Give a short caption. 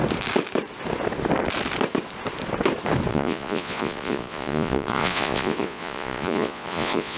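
Aerial fireworks bursting in a dense, continuous barrage.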